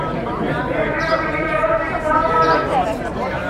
Record by : Alexandros Hadjitimotheou